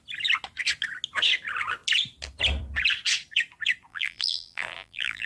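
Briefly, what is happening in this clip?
Budgerigars chattering and warbling: an unbroken run of quick chirps, clicks and squeaky notes.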